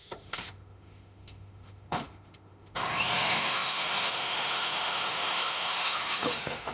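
Corded circular saw cutting across a pine framing board, starting about three seconds in, running steadily for about three and a half seconds, then winding down. A few light knocks come before it.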